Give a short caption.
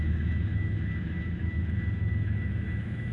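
Union Pacific diesel locomotives pulling a loaded rock train away through a grade crossing: a steady low rumble of engines and rolling cars that fades gradually.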